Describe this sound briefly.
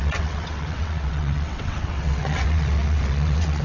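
Pickup truck engine idling, a steady low rumble.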